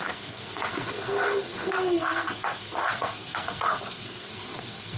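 Food frying in a pan on the stove, a steady sizzle, while a spatula scrapes and taps against plastic containers as food is scooped into a meal-prep box, giving a run of short clicks and knocks in the middle.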